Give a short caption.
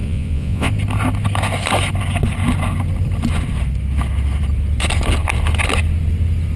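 Steady low wind rumble on the microphone, with a few scattered clicks and rustles from handling the flight battery and the foam model jet.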